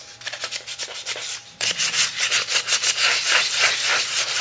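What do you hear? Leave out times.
Hand sanding: sandpaper rubbed in quick back-and-forth strokes over the newly made, dried fingers of a wooden statue as a light finishing polish, in several runs with brief pauses between them.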